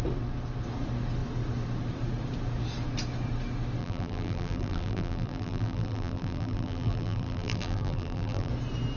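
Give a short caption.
Inside an electric express train car drawing to a stop and standing at a station platform: a steady low hum of the car's running equipment.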